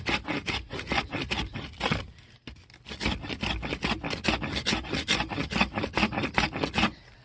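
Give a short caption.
A bushcraft knife blade scraping shavings off a dry wooden stick in fast, even strokes.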